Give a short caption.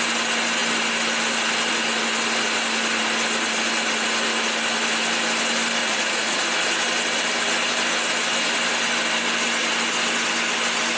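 Steady jet engine and airflow noise heard inside an aircraft cabin in flight.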